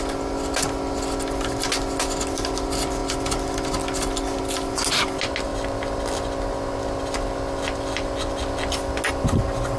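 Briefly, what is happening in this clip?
Small chisel paring and scraping wood inside the throat of a wooden hand plane: scattered light scrapes, clicks and taps.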